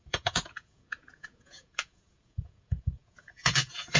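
Sharp plastic clicks and taps as a clear acrylic stamp block and an ink pad are handled on a craft mat: a quick cluster of clicks about half a second in, a few light taps, then two loud clacks near the end.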